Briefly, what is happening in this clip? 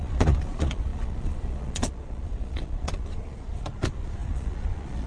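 Jeep Wrangler's plastic dash trim panel being pressed and fitted into place.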